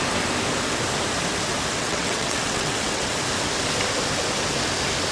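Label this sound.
ambient noise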